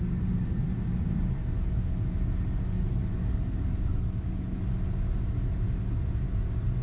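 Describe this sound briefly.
Interior cruising noise of a 2023 Toyota Avanza with a 1.3-litre CVT: a steady low road rumble with an even engine hum, heard from inside the cabin.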